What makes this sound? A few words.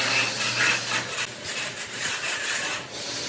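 screed scraping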